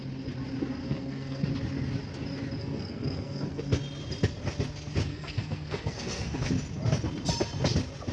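MEMU electric train rolling along the track, its wheels clattering over rail joints and points. The knocking grows denser and louder from about three and a half seconds in, over a steady low hum in the first half.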